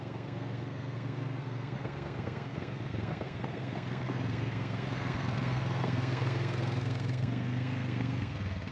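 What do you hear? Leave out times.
Polaris 570 ATV's single-cylinder engine running as the quad drives up a gravel track, growing steadily louder as it approaches, with tyres crunching on gravel.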